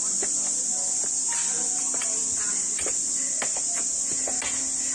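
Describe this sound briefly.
Steady high-pitched chorus of insects, with scattered light clicks and taps.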